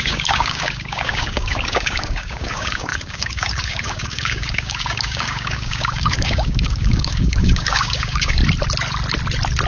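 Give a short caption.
Shallow muddy water splashing and trickling as a mass of catfish wriggle and thrash in a drained ditch, a dense run of small splashes and crackles.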